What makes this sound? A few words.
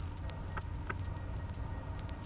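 crickets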